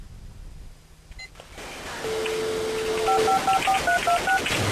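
Telephone dial tone, then a quick run of about seven touch-tone (DTMF) keypad beeps as a number is dialed.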